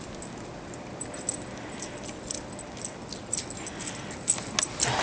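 Small metal jingling from a Siberian husky's collar and tie-out lead, irregular light clinks as the dog bounds through deep snow, with a louder rustle near the end as it passes close by.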